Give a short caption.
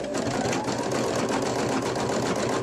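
Brother NV2600 computerized embroidery machine stitching at speed, with a fast, even needle rhythm.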